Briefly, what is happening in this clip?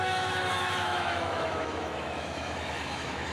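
SunRail commuter train sounding its horn as it passes.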